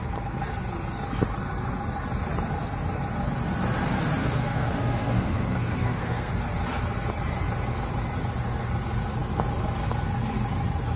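Ford Bronco engine idling steadily through new headers and a true dual exhaust with Flowmaster mufflers.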